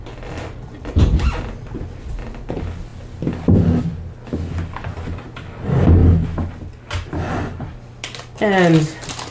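Dull knocks and handling noise as things are fetched and set down on a table mat: three thumps about one, three and a half and five and a half seconds in, the last the loudest. A woman's voice starts near the end.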